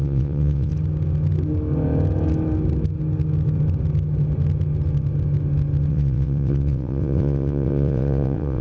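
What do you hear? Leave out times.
Ferrari 458 Italia's 4.5-litre V8 heard from inside the cabin at road speed: a steady low drone with tyre and road noise, the engine note rising and falling several times as the throttle and revs change.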